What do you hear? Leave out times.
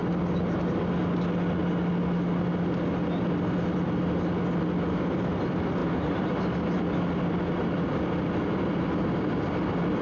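Airbus A319 cabin noise heard from a window seat over the wing during descent on approach with the flaps extended.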